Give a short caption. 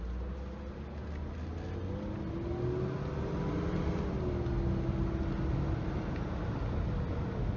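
Cabin sound of a 1992 Mercedes 300E's M103 straight-six pulling away under light throttle.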